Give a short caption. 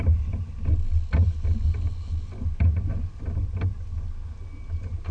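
Boat at sea: a lumpy low rumble of wind buffeting the microphone, with irregular knocks and slaps of water against the hull.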